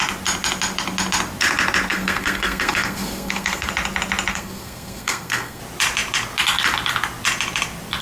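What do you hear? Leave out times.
Fast typing on a GEON F1-8K mechanical keyboard with a polycarbonate bottom case and Samsin Jjajang switches: dense, high-pitched clacks as the keys bottom out, a little higher in pitch than black switches. The typing stops briefly a few times.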